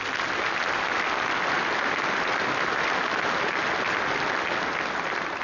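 A large audience applauding: dense, steady clapping that starts suddenly and begins to die down near the end.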